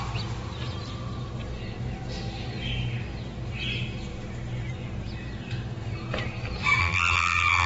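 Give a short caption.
Fowl calling in the background.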